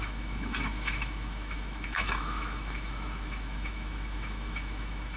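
A few sharp key clicks on the Commodore C128 keyboard as the file is selected and the load is started, the loudest about two seconds in. Faint regular ticking continues underneath.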